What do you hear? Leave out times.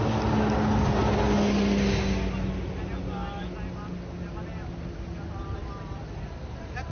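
City route buses pulling out and passing close one after another, engines swelling as each goes by.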